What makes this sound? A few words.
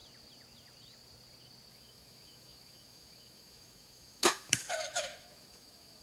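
bow shot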